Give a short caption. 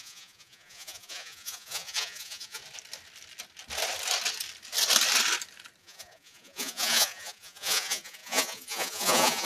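Thin clear plastic protective film on a diamond painting canvas crinkling as it is smoothed and lifted by hand, in a few irregular rustling spells with quiet gaps.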